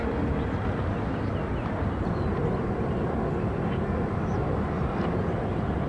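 Distant town ambience: a steady low rumble of far-off traffic and activity, with faint short bird chirps scattered through it.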